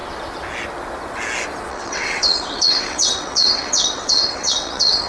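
A small bird calls a fast run of about ten short, high notes, each dropping in pitch, starting about halfway through, with a few fainter chirps before it. Under the calls is a steady, faint background rumble.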